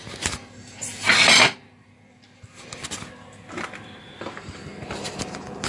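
Handling noise from a phone being moved and set down: a click, then a loud rubbing scrape against the microphone lasting about half a second. The audio drops out for about a second, and scattered small knocks and clicks follow.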